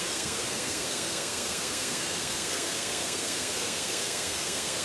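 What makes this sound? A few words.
water spout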